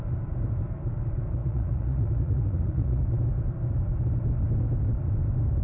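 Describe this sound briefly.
Steady low rumble of outdoor background noise that swells and eases slowly, with no distinct calls or knocks.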